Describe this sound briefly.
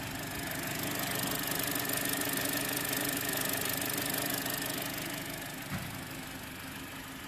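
2014 SsangYong Korando's 2.0-litre four-cylinder petrol engine idling steadily, an engine that tested good.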